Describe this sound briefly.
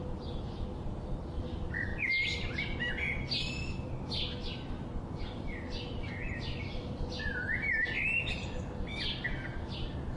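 House sparrows chirping: a steady run of short, repeated chirps.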